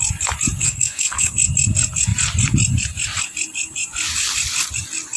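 Footsteps and rustling through grass with handling thumps on the microphone, while insects chirp in the grass with a fast, even, high pulsing rhythm. The thumping stops a little past halfway, leaving the insects, and a short rustle comes near the end.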